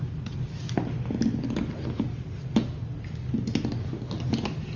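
Light metal clicks and clinks of a strap's swivel snap hooks being handled and clipped onto a purse's metal rings, scattered irregularly.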